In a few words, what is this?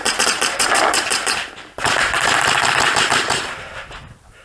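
paintball marker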